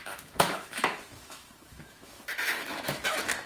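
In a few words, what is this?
plastic tube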